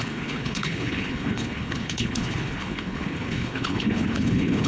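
Small screwdriver unscrewing the tiny battery screws in a Dell XPS 12 laptop: scattered light clicks and ticks, some in quick pairs, at an uneven pace.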